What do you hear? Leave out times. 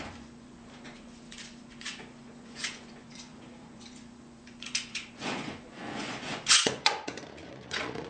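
Spinning battle tops clattering in a plastic stadium bowl, with many sharp clicks and knocks as they strike the walls and each other.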